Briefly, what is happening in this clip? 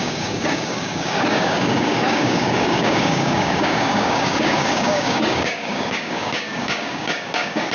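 Gas torch hissing steadily while a seam on an aluminium pot is brazed with filler rod.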